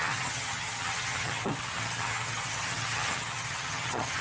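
Vegetables and shredded chicken sizzling steadily in a hot metal pot as they are stirred and folded with a spatula, with a few short knocks of the spatula against the pot.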